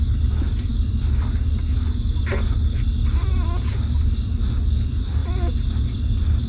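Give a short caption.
Newborn puppies nursing, giving a few short wavering whimpers over a steady low rumble.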